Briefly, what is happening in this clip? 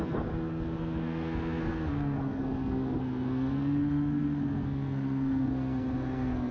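A small aluminium boat's motor running steadily under way.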